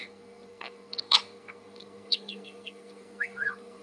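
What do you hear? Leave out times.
A budgerigar chattering to itself: quick clicks and short chirps.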